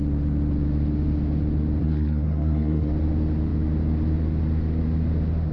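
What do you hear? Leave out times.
Motorcycle engine running under way at a steady cruise, heard from the rider's seat over a steady rush of road and wind noise.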